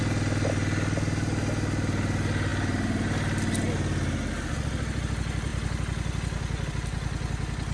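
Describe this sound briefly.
Four-wheeler (ATV) engine running while riding a dirt trail, its note falling and picking up again several times as the rider slows and speeds up.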